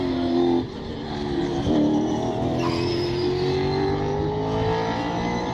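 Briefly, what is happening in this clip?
V8 saloon race cars running on the circuit.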